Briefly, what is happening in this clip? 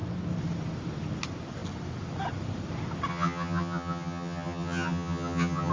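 Lowered cars creeping past at low speed: a steady low engine hum, with short chirpy squeaks and a few sharp clicks scattered through.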